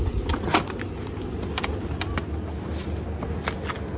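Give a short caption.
Scattered light clicks and knocks of a bucket seat and its metal rails being handled and lifted into a car, over a low steady rumble.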